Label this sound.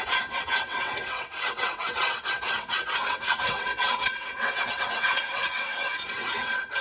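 chainmail scrubber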